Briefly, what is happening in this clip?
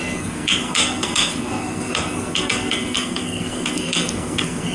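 Wooden rolling pin knocking and clacking against the rolling board while a stuffed paratha is rolled out.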